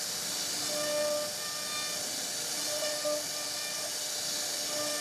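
CNC router cutting wood: a steady high hiss from the spindle and cutter, with whining tones that come and go every second or so as the machine moves.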